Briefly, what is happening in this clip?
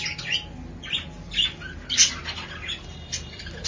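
A flock of budgerigars chirping and chattering, many short, sharp calls overlapping at irregular intervals, over a low steady hum.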